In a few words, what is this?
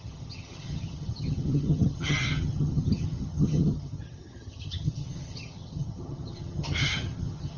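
breathing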